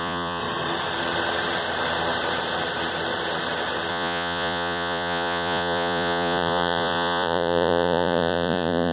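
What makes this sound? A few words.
drone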